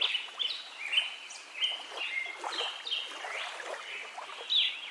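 Many birds chirping, short high calls overlapping one after another over a faint background hiss.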